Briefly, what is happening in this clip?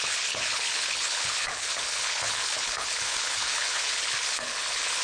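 Strips of meat frying in hot sunflower oil in a wok.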